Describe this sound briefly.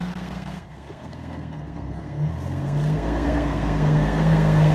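UAZ off-roader's engine running and revving as it crawls through a water-filled muddy rut, its pitch rising and falling under load.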